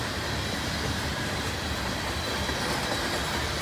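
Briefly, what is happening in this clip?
Mixed freight cars of a CN train rolling past, their steel wheels rumbling on the rails with a steady clickety-clack of wheel clicks over the rail joints.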